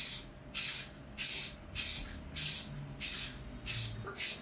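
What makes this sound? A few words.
spray paint can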